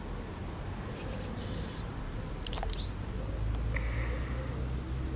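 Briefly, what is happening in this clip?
Birds calling.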